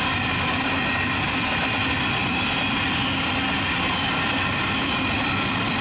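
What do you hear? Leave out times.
Empty narrow-gauge diesel coal train rolling past at close range as it picks up speed, its wagons rattling and clacking over the rails. Under the rattle runs a steady hum that creeps slowly up in pitch.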